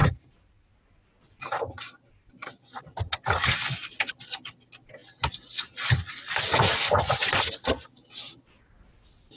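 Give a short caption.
Paper cross-stitch chart sheets and a plastic kit bag rustling and crinkling as they are handled and leafed through. The sound comes in several bursts with quiet gaps.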